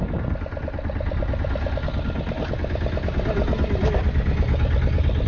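A small fishing boat's engine idling with a fast, even beat, over a steady low rumble.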